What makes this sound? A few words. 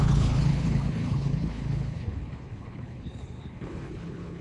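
roller shutter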